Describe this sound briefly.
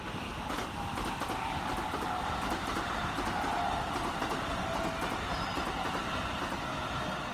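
Level-crossing warning bell ringing steadily while a Keikyu electric train passes close by, its wheels clattering over the rail joints.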